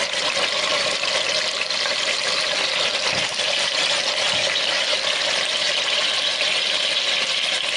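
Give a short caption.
Beef short ribs sizzling steadily as they sear in hot oil in an enameled Dutch oven, with a few faint clicks of metal tongs turning them. The sizzle is the browning stage of a braise, each side seared until golden brown.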